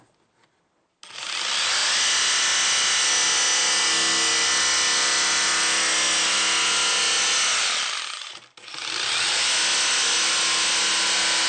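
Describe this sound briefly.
Bosch GST 18V-155 BC cordless brushless jigsaw cutting a curve through 3 cm thick pine with an aggressive blade on zero pendulum setting: a steady motor hum over the blade's sawing.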